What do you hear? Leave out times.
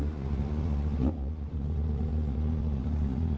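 Honda CB650R's inline-four engine heard from the rider's seat under way.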